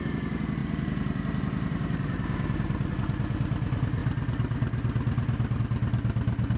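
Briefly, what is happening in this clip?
Kawasaki Vulcan 1700's 1700cc liquid-cooled V-twin idling steadily in neutral through an aftermarket Vance & Hines exhaust.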